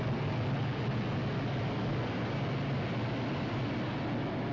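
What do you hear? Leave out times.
Electric rice milling machine running steadily with rice pouring through it: a loud, continuous mechanical drone that does not change.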